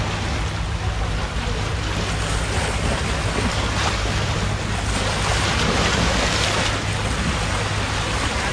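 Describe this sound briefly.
Sea surf washing against a rocky shore, with wind buffeting the microphone as a steady low rumble.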